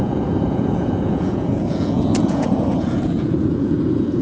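Steady, low roar of the burner heating the crucible of molten salt, with a few faint ticks about halfway through.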